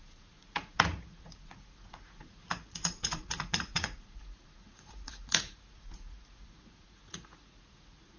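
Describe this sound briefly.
Small sharp clicks, taps and plastic crinkling from a wristwatch being handled in a case holder while its clear protective film is peeled off.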